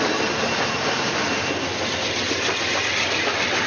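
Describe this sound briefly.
Amtrak passenger train passing close by, its steel wheels clacking steadily over the rail joints as the cars roll past.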